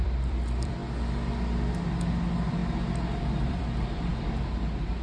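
Steady low background rumble, with a few faint small clicks.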